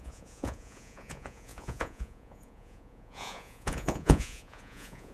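Aluminium Panini Flawless case being handled on a table: a few scattered clicks and a brief rustle, then a cluster of knocks ending in a loud thunk about four seconds in as the case is set down upright.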